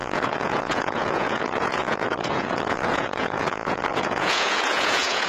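Loud, steady rushing noise of a moving vehicle and wind on a dashcam microphone inside the vehicle. It grows harsher about four seconds in, as the vehicle leaves the road.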